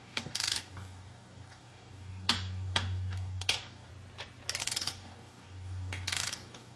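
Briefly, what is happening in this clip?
Ratchet torque wrench clicking as main bearing cap bolts on a VW/Audi 1.8T block are tightened to 48 ft-lb, the first stage of a torque-plus-angle spec. A few separate clicks come first.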